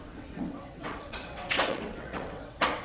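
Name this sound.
pool balls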